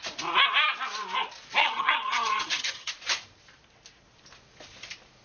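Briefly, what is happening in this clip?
Airedale puppies play-fighting.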